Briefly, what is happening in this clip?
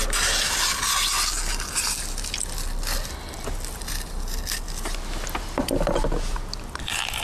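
A kitchen knife cutting and scraping through the skin and belly of a whole sturgeon on a wooden board: a run of short crunching scrapes and clicks.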